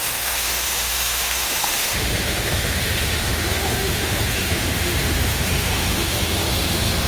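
Steady rush of running water from a small rock waterfall. About two seconds in, the sound changes abruptly and takes on a deeper rumble.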